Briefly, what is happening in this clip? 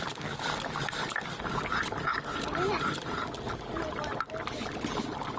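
Spice seeds being ground on a flat stone slab with a hand-held grinding stone (shil-nora): a continuous gritty scraping of stone on stone, with many small clicks.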